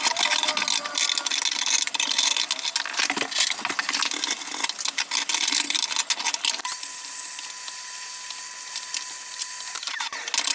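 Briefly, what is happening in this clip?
Clattering, scraping and clicking of a PC power supply being taken apart by hand: the metal casing, fan, grille and screws handled and set down on a wooden bench. This comes in three spells.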